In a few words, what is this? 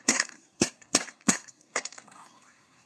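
impacts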